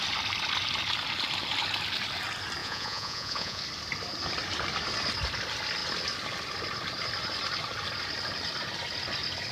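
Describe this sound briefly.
Steady trickling and rushing of floodwater over flooded ground.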